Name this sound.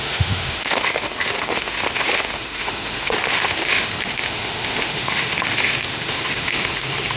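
crumbling ash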